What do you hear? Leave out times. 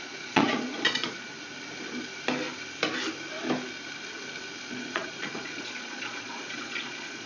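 Pots, pans and cooking utensils clattering and knocking in short, scattered bursts over a steady low hiss.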